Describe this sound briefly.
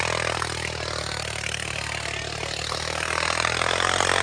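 A diesel tractor engine held at high revs.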